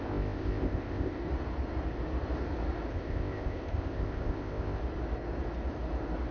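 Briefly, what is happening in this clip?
Steady low rumble of road and wind noise from a moving car, with a faint steady hum above it.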